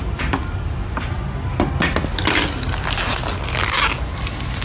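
Crinkling and rustling of packaging as skateboard parts are handled, with a few sharp clicks and light knocks, the loudest about two seconds in.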